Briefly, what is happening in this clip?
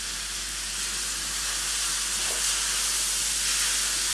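Udon noodles and stir-fried vegetables sizzling in a hot wok as they are stirred with a wooden spatula.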